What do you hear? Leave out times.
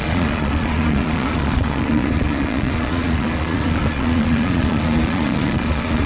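Minivan powered by a motorcycle engine running on the move, mixed with the following motorbike's engine and road noise.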